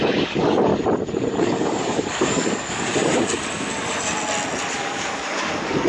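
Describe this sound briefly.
ATR twin-turboprop airliner on landing approach, its engines and propellers whining as it passes close by.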